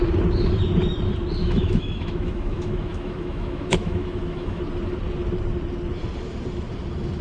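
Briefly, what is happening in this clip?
Ride noise from a bicycle-mounted GoPro: wind rushing over the microphone and the bicycle rolling over sidewalk paving, with a steady hum throughout.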